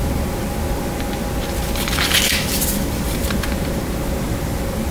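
A small plastic parts bag being handled, crinkling briefly about two seconds in, with a few faint ticks after, over a faint steady hum.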